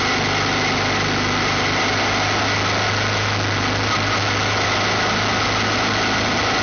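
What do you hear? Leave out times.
Motorcycle engine running steadily at cruising speed, with a constant low hum and a dense rush of wind and road noise on a bike-mounted camera's microphone.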